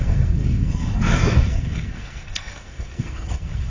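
Wind buffeting the microphone in a low, irregular rumble, strongest in the first two seconds and then easing, with a brief breathy hiss about a second in.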